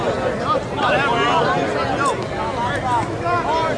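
Indistinct overlapping voices of players and onlookers chattering and calling out, with no words clear.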